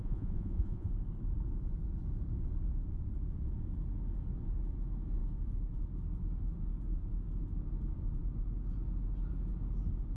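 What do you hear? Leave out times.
Steady low rumble of a car driving along a road: engine and tyre noise with no change in pace.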